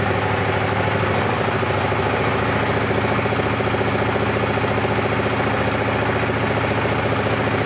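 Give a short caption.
Dongfeng 24 hp single-cylinder diesel engine running just after a hand-crank start.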